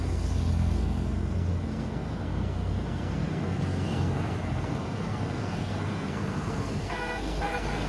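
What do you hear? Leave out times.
Highway traffic driving past.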